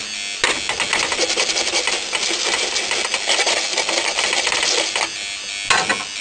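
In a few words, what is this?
toothbrush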